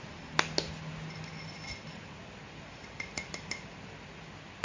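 A small glass cup clinking and tapping lightly against a mixing bowl as granulated sugar is poured and shaken out of it onto eggs: a couple of sharp clicks, a few small taps, then one louder knock near the end.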